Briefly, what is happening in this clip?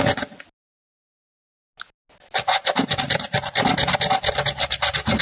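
Scratch card being scratched off: faint, rapid scraping strokes across the card's coating, in three bouts broken by short pauses.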